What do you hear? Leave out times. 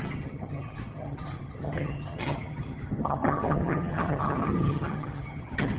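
Bowling alley din: bowling balls rolling down the lanes and pins crashing.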